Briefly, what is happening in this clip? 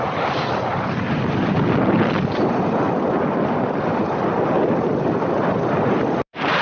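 Wind buffeting the microphone, with the rumble of a moving vehicle, steady and loud.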